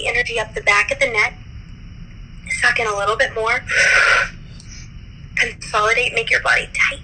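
A woman speaking over a video call, with a short, loud breathy hiss about three and a half seconds in.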